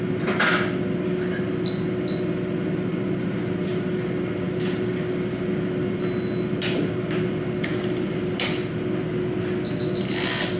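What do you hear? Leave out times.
A steady machine hum with one low held tone, broken by a few short sharp clicks and knocks.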